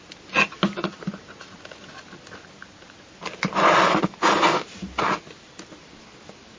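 Small handling noises: a few light clicks and taps near the start, then about two seconds of rubbing and scraping as the wooden base of a miniature dollhouse room is gripped and moved about on a cutting mat.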